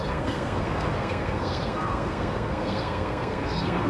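Steady low background rumble, with a few faint, short, falling bird calls over it, a clearer one near the end.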